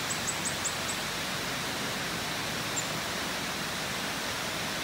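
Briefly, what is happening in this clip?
Steady, even outdoor ambience with a soft hiss. Over it come faint runs of quick, very high-pitched chirps, three short runs and one single chirp.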